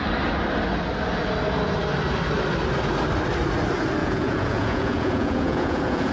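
Boeing 747-8F's four turbofan engines at approach power as the freighter passes low overhead on final: a loud, steady jet rumble with a whine that slowly falls in pitch as it goes by.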